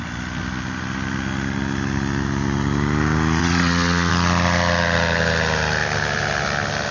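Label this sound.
paramotor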